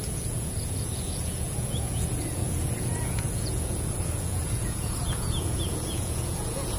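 Outdoor ambience: a steady low rumble, with faint short bird chirps a few times, twice in the middle and in a quick run of three to four a little past halfway.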